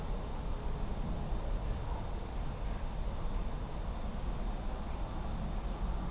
3 minute recording of my back garden recorded on a Yamaha Pocketrak
Solihull, UK, 13 August